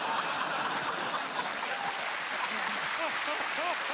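Studio audience applauding a joke, a steady dense clatter of many hands clapping.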